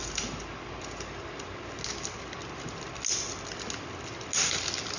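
Scissors snipping into an album's plastic shrink-wrap, followed by scattered crinkles and crackles of the plastic being handled and pulled at, with the two sharpest about three and four seconds in.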